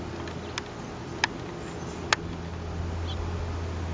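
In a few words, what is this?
songbird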